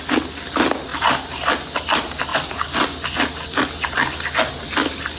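Chunks of ice crunched and bitten between the teeth: sharp, irregular crackling crunches, about three a second.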